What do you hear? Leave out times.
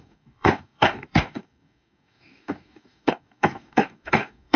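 Cardboard toy box and its clear plastic blister tray being opened and handled by hand: a run of sharp clicks and taps, coming in clusters.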